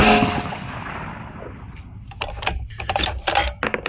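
A single unsuppressed shot from a 6BR bolt-action rifle fitted with a muzzle brake, with a long echoing tail of about two seconds. Then a quick run of sharp metallic clicks as the bolt is worked to eject the case and chamber the next round.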